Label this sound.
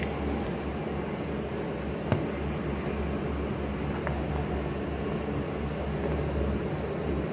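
pistol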